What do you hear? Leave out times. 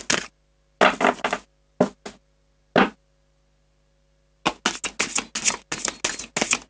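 Tarot cards shuffled by hand, a run of quick, dry card clicks and flicks.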